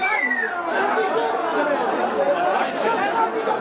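Several voices talking and shouting over one another, a loud, continuous babble from players and spectators at a football match.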